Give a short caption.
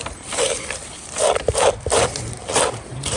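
Large kitchen knife slicing hide and membrane away from a raw cow's head.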